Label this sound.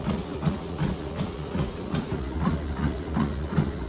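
treadmill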